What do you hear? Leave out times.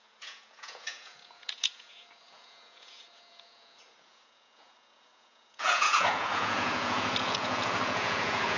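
Scattered light clicks and knocks.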